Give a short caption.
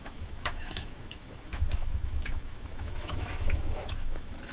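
Close-miked eating: chewing and mouth smacks on a mouthful of jjajang rice, with scattered sharp clicks.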